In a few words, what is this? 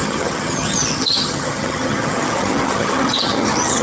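bird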